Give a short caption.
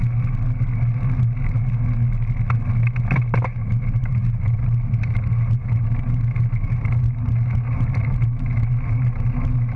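Steady low droning hum of a bike on the move, picked up by a camera mounted at its back.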